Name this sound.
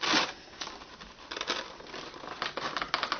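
plastic packaging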